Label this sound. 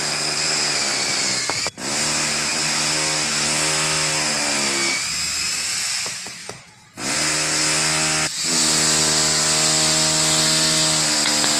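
power tool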